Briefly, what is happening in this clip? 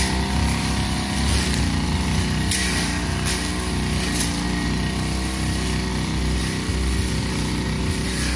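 Backpack 328 two-stroke brush cutter running at high speed while its long 45 cm metal blade cuts through tall grass, the engine pitch wavering a little as it takes load. Occasional sharp ticks come through over the engine.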